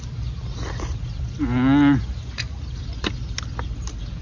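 One short, loud, pitched vocal sound with a wavering tone about two seconds in, followed by a few sharp clicks, over a steady low rumble.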